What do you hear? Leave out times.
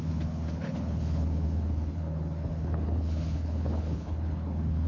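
A fishing boat's engines running steadily under way, a low drone. Wind buffets the microphone and the wake rushes along the hull.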